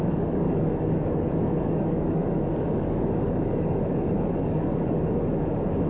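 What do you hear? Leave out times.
Daher TBM 960 in flight: the steady drone of its Pratt & Whitney PT6E turboprop engine and five-blade propeller, heard in the cabin, with a constant low hum and no change in pitch or level.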